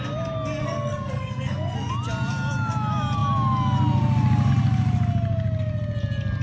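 A siren wailing in slow sweeps: it rises quickly about two seconds in, then falls slowly over several seconds. Under it a motorcycle engine passes close, loudest about four to five seconds in.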